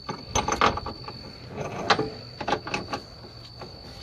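Scattered small clicks and knocks of a body-mount bolt and polyurethane bushing being handled and shifted by hand in the steel frame mount, with a steady high-pitched tone behind.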